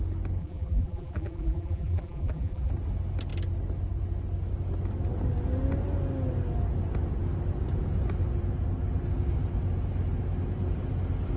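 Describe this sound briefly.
A motor vehicle's steady low engine and road rumble while driving.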